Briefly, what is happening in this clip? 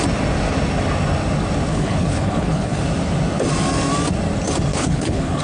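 Steady rumble and rain noise inside a car's cabin, with a windshield wiper motor whining as the blades sweep now and then, and a few light knocks.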